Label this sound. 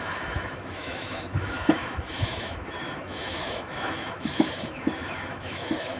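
eating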